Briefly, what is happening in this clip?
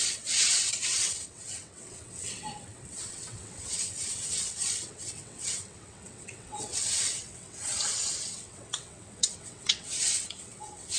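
Hands handling a Samsung smartphone.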